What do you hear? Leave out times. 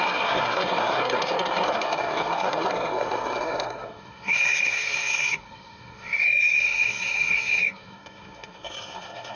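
Live-steam 0-6-0 Merlin Major garden-railway locomotive running with a rapid, even clatter.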